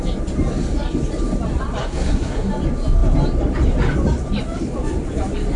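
Inside the carriage of a PKP EN57 electric multiple unit running along the track: steady low rumble and rattling of the coach, swelling a little about halfway through.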